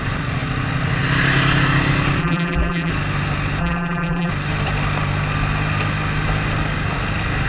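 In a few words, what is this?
motorcycle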